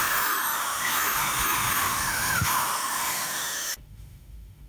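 Power drill sanding the paint off a steel seat bracket down to bare metal to make a ground point for the amplifier. Its whine repeatedly falls and recovers, and it stops suddenly about four seconds in.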